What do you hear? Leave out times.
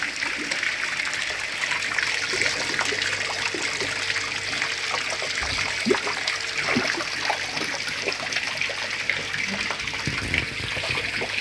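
Steady running, trickling water at a carp pond, with scattered small splashes and clicks as the crowded carp break the surface.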